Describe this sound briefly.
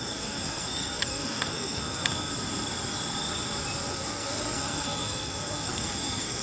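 Insects calling steadily in a constant high, shrill chorus.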